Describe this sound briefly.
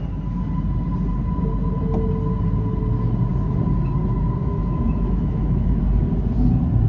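Siemens Inspiro metro train pulling out of a station and picking up speed.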